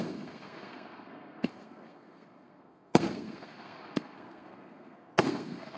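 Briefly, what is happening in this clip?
A 100-shot, 1.5-inch fireworks cake (РС9530 'КПСС') firing shot after shot.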